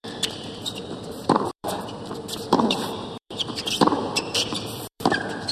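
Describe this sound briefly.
Tennis rally.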